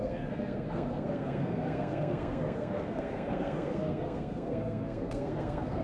Plaça de la Revolució
People having nice time in a square in the district of Gracia, Barcelona, during night.